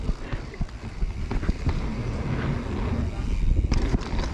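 Mountain bike riding down a dirt trail, heard from a camera on the rider: tyre noise and wind rumble on the microphone, with frequent sharp clatters of the bike over bumps, louder about four seconds in.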